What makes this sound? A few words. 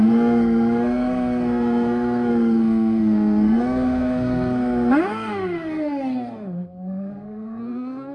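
motorcycle engine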